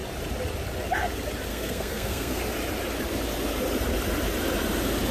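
Floodwater rushing steadily across a road while a vehicle drives through it, its tyres churning the water, over a low rumble. A brief sharp sound stands out about a second in.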